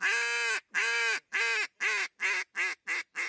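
Duck call blown in a pleading hail call: a run of about nine quacks, the first two long and drawn out, the rest shorter and quicker.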